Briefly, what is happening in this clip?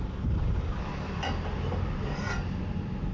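A few sharp metal clinks and taps from a motorcycle's steel exhaust silencer being handled and fitted into place, over a steady low rumble.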